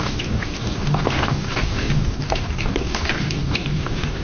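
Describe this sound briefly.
Water splashing and trickling in shallow muddy field water, with many small scattered clicks over a steady low rumble.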